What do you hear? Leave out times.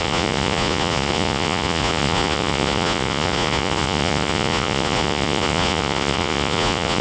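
Water pouring over a low concrete weir and churning in the pool below: a steady rush with no breaks.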